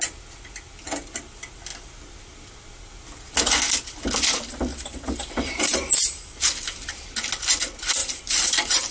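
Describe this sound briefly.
Locking pliers clicking, clinking and scraping against a rusted steel push-mower deck as they grip and twist at a rusted-in bolt. There are a few sharp clicks early, a quiet spell.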